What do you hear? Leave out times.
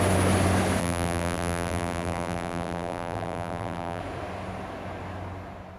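Irish Rail 22000 class InterCity diesel multiple unit passing through at speed.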